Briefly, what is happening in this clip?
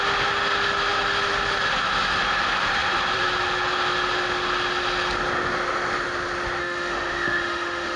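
Kawasaki Z800's inline-four engine holding a steady note while cruising, over a steady rush of wind and road noise.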